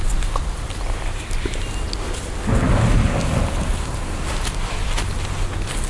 roder, goats in a corral
A group of goats on a meadow in a corral nearby the road.The sounds of them bleating and eating grass. In the distance the sound of passing by traffic.
Roder, Ziegen in einem Korral
Eine Gruppe von Zigen auf einer Wiese in einem Gehege an der Straße. Die Geräusche ihres Meckerns und Grasessens. In der Ferne das Geräusch von vorbeifahrendem Verkehr.
Roder, chèvres dans un enclos
Un groupe de chèvres dans un enclos sur un champ à proximité de la route. Le bruit qu’elles font en bêlant et en broutant l’herbe. Dans le lointain, on entend passer le trafic routier.